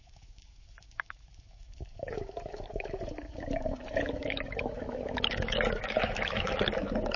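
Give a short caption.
Muffled underwater water sounds.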